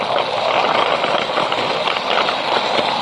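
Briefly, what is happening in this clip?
Plarail battery-powered toy train running along plastic track, heard close up from a camera riding on it: a steady rattling running noise with many small clicks from the wheels and gears.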